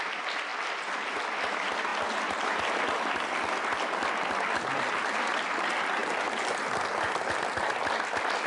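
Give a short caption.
Audience applauding steadily after a talk, a dense patter of many hands clapping.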